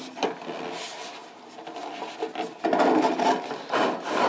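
Aluminum gutter sections scraping and rubbing as they are worked together by hand at a lapped seam, with small knocks and a louder stretch of scraping about three seconds in.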